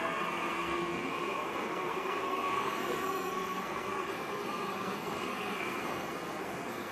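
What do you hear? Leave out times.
Double-deck regional train rolling along a station platform, a steady running noise of wheels on rails with faint thin squealing tones from the wheels, easing slightly as the last car goes by.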